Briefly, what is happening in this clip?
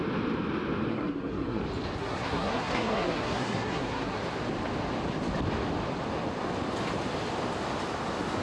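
Explosive demolition of a 17-storey prefab concrete-panel tower block.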